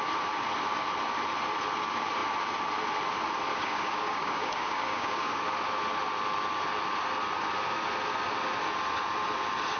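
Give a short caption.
Organic manure fertilizer granulator running under its electric motor drive, a constant machine whirr with a steady whine held at one pitch.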